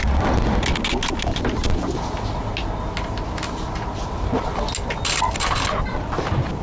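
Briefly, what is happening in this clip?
Ratcheting torque wrench clicking in short runs with metal tool handling as the rocker-cover bolts are tightened. No torque-limit click-over is heard: the wrench was not set correctly and the bolts are being overtightened.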